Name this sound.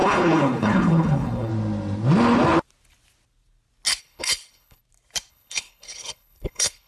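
pliers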